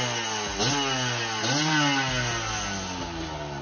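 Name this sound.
motorcycle engine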